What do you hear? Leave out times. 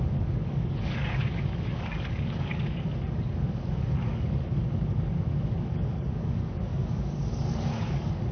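Steady low rumble of a car's engine and tyres on the road, heard from inside the moving car. Brief whooshes of oncoming vehicles passing come several times.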